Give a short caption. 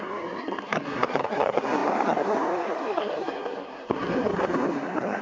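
Aerial firework shells, 3 to 4 inches, bursting.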